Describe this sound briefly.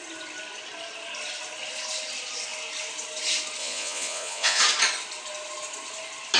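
Water dripping and trickling into a pot as boiled turnip pieces are squeezed by hand to press out their water.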